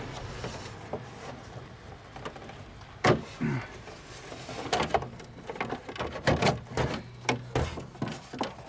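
Plastic windshield cowl panel being pried up and worked loose by hand: its clips pop and the stiff plastic clacks against the body. One sharp snap comes about three seconds in, then a run of clicks and knocks through the second half.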